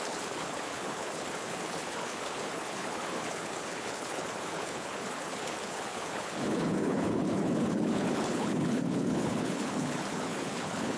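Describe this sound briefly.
Heavy rain falling steadily through trees.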